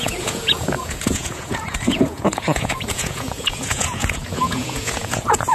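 A flock of chickens clucking, short scattered calls mixed with brief clicks; a sharp click about three and a half seconds in is the loudest sound.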